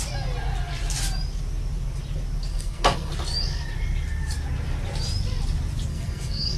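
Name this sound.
bird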